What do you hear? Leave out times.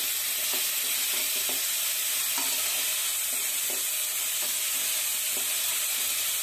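Vegetables sizzling in hot oil in a metal kadai as they are stir-fried, with a steady hiss throughout.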